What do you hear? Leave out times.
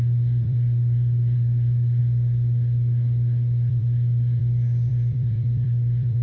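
Steady low electric hum of a small rod-dryer motor slowly turning a fiberglass fly rod so the wet epoxy on its thread wraps cures evenly.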